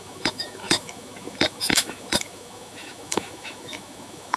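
A handful of separate sharp plastic clicks and snaps, about six over a few seconds, from a trading-card blister pack being handled as the coin is popped out of it.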